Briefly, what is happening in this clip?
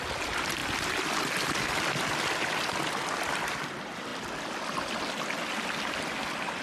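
A small mountain stream running and splashing over rocks, close to the microphone.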